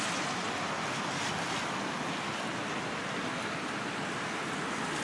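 Steady street traffic noise: an even rushing hiss with no distinct events.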